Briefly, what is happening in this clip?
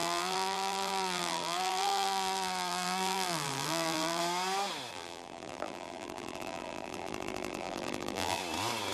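Stihl two-stroke chainsaw cutting through thick sawmill slabs. The engine is held at full throttle through each cut, its pitch sagging and recovering under load, and drops back to idle between cuts several times.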